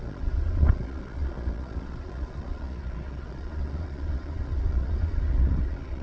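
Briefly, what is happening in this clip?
Road traffic.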